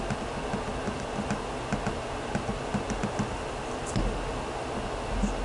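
Light, quick tapping of a small plastic funnel and glass vial, about three or four taps a second, shaking glitter and tiny stars down into the vial, over a steady hiss. A single sharper click about four seconds in, then only a few scattered taps.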